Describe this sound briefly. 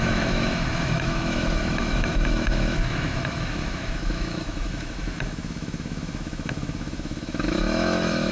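Yamaha YZ250F dirt bike's four-stroke single-cylinder engine running while being ridden over rough ground, the revs rising and falling with the throttle. Scattered knocks and rattles come from the bike over bumps.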